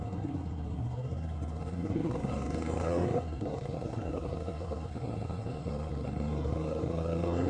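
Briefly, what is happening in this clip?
A 2016 Yamaha R1's crossplane inline-four motorcycle engine idles steadily.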